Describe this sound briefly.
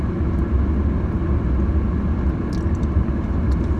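Steady low rumble of a car heard from inside the cabin.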